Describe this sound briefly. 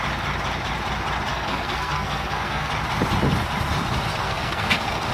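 Diesel engine of a mobile-home toter truck running steadily under load as it moves the house section.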